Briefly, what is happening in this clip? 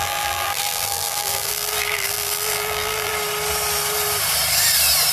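Huina 580 RC hydraulic excavator's electric hydraulic pump whining steadily while the arm and bucket dig into soil, its tone shifting and sliding in pitch as the arm moves.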